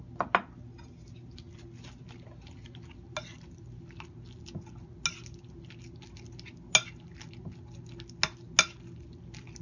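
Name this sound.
spoon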